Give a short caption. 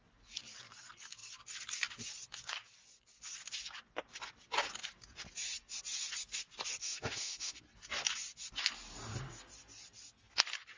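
Small metal parts of a Briggs & Stratton lawn mower engine being handled and fitted: scattered clicks and light scrapes of metal on metal.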